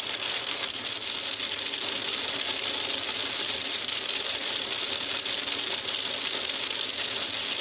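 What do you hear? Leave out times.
Hail pelting a window: a dense, steady clatter of countless small hailstones ticking on the glass, mostly high and bright.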